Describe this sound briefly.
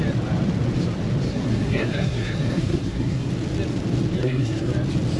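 Car cabin noise while driving a wet highway in heavy rain: steady tyre and road noise with rain on the windshield.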